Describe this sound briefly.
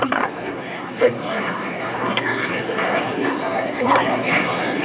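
Steady chatter of many voices from other diners.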